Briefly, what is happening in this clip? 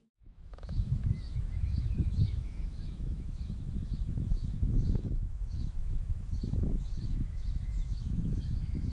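Uneven low rumble of a slowly moving vehicle and wind on the microphone, broken by two abrupt cuts.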